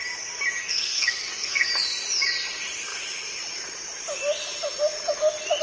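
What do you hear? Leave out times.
Nature ambience of birds singing and calling: short repeated chirps and falling whistles over a fast, insect-like run of repeated notes.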